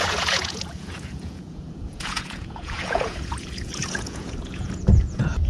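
A short burst of water splashing at the start as a pike is let go over the side of a kayak, then handling noise and a few dull knocks against the kayak hull as a fishing rod is picked up.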